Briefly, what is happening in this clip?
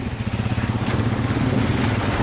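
Off-road vehicle engine running under a loud rushing noise.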